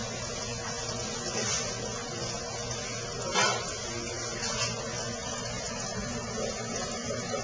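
Steady background hiss with one sharp knock about three and a half seconds in and a couple of fainter taps.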